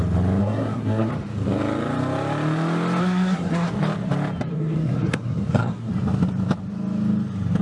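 Subaru EJ22 2.2-litre flat-four with unequal-length headers and no axle-back exhaust, revving hard as the Legacy Outback drifts on snow. The engine pitch climbs about one and a half seconds in, then rises and falls with the throttle, with a few sharp clicks in the middle.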